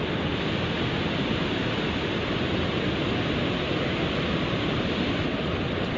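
Steady rushing of water spilling over a weir, a loud, even roar of falling water.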